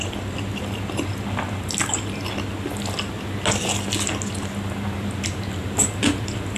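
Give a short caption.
Close-miked chewing and mouth sounds of a person eating chewy fried starch snacks (spicy cimin and cilor) from a spoon.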